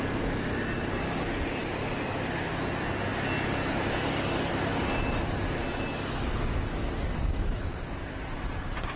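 Amtrak passenger train's GE Genesis P42DC diesel locomotives running as the train approaches on a curve: a steady low engine rumble that grows a little louder as it nears.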